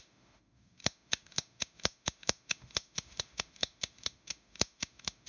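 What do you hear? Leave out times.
Taurus Model 82 .38 Special revolver dry-fired double action over and over.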